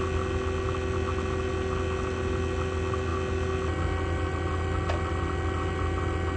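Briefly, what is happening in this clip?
HVAC equipment running with a steady motor hum made of several even tones, its sound shifting abruptly a few times.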